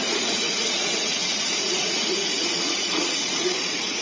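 A tin can packaging line running, with a steady hiss of machine noise.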